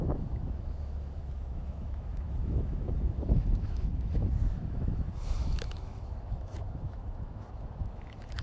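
Wind buffeting the camera microphone, a steady low rumble, with a few scattered clicks and rustles around the middle and near the end.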